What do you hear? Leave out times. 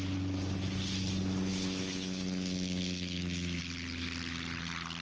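Engine and propeller of a giant-scale radio-controlled model plane running at take-off power during its take-off run and lift-off: a steady drone whose pitch falls gently as it passes and climbs away.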